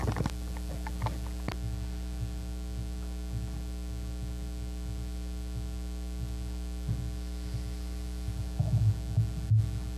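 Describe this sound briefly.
Steady electrical mains hum from the church sound system, with a few scattered knocks and footsteps as people cross the platform.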